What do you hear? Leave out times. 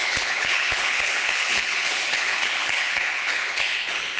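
Audience applauding.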